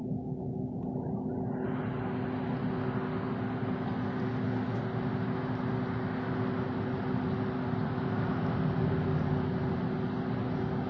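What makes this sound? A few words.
machine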